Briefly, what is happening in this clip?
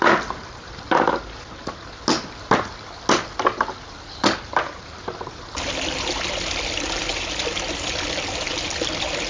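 A run of a dozen or more sharp, separate chops and knocks from a hand-forged bearded axe made from leaf spring, hacking through plastic bottles and wood, with water splashing from the cut bottles.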